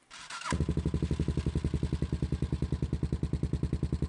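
Motorcycle engine running at idle with an even, rapid beat, starting suddenly about three quarters of a second in after a moment of silence.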